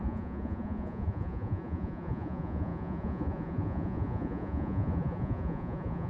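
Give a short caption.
Porsche 991.2 911 GT3 RS's naturally aspirated 4.0-litre flat-six cruising at highway speed, heard from inside the cabin over steady road and tyre noise.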